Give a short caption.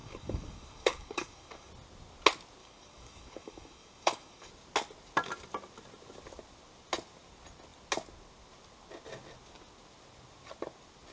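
Small UST ParaHatchet hatchet chopping into an upright wooden board.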